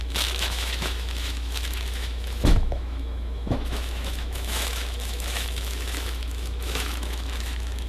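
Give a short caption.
Clear plastic poly bag with a zip-up hoodie inside being handled and opened, in irregular rustles and small clicks.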